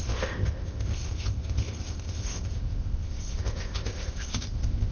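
Knitting needles clicking lightly and yarn rubbing as four purl stitches are worked: faint scattered ticks and soft scratching over a steady low hum.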